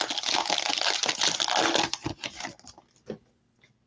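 Foil trading-card pack wrapper torn open and crinkled by hand for about two and a half seconds, followed by a few faint ticks of cards being handled.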